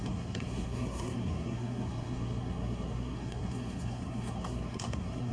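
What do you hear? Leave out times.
A paper lyric insert and a clear plastic cassette case being handled, giving a few sharp clicks and taps.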